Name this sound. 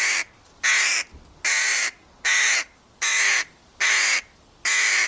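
crow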